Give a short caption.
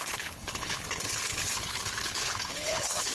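Steady crunching and rustling from walking on a gravel path with a handheld phone, dense with small crackles.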